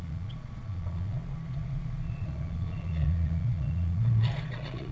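Steady low hum with a deeper rumble underneath that swells and fades.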